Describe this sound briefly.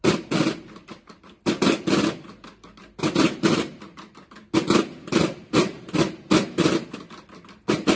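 Marching snare drums of a drum-and-bugle corps playing a cadence together.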